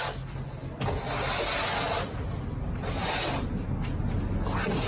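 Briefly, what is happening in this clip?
Long-handled flat-headed floor broom swept in repeated strokes across a wooden floor, a soft scraping rustle with each stroke.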